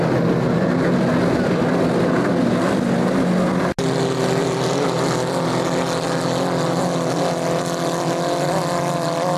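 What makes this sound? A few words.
race boat engine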